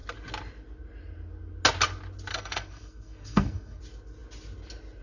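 Scattered clicks and knocks of kitchen containers being handled and set down on a stone countertop, with a sharp click about two seconds in and a heavier knock about three and a half seconds in, over a low steady hum.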